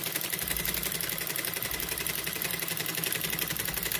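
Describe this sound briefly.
Servo-motor industrial high-speed sewing machine running a buttonhole attachment, stitching a buttonhole through doubled fabric with a steady, rapid, even rattle.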